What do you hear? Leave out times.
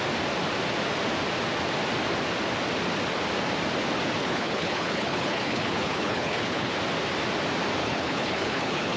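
Niagara River rapids rushing.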